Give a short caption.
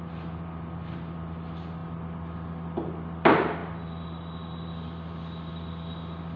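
Steady low mechanical hum.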